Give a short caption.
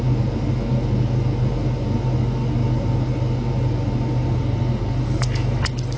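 Steady low hum from an ultrasonic probe setup driven by function generators with the probes in water.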